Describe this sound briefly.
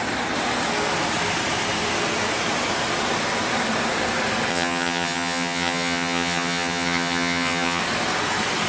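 A machine running steadily.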